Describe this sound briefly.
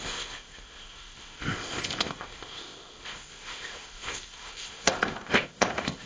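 Ratcheting torque wrench clicking in short, irregular bursts as it tightens the rear suspension strut's upper mounting bolt toward 110 Nm.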